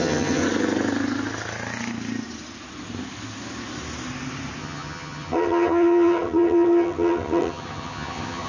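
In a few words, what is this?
truck horn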